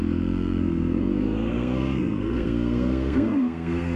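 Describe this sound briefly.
Sportbike engine under hard acceleration.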